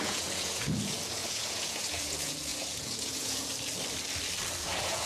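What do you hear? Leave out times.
Garden hose spraying water onto butchered meat on a table: a steady hiss of spray spattering on the meat.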